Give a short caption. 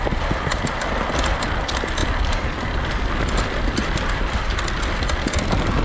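Wind buffeting the microphone while riding an electric mountain bike, with steady tyre noise and many small ticks and rattles from the bike over the trail.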